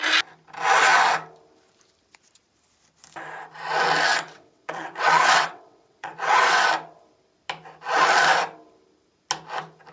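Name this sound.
file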